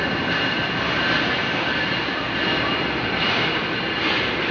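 Train engine running steadily at a station platform: a constant loud roar with a faint high whine running through it.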